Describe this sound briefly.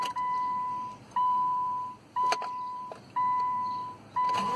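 Subaru Outback key-in-ignition reminder chime.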